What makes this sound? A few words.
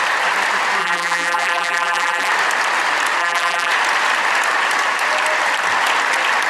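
crowd applause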